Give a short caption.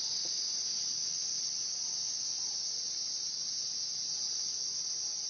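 Insect chorus in the forest: a continuous, even, high-pitched shrill drone.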